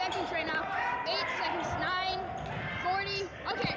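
A basketball bouncing on a gym floor amid people talking, with a few sharp thuds, the clearest near the end.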